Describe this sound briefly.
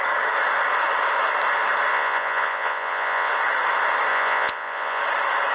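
A Kenwood R-2000 shortwave receiver's speaker gives a steady hiss of static between transmissions.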